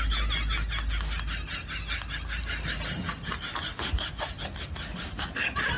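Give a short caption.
A group of men laughing and calling out while they splash about in a shallow stream pool.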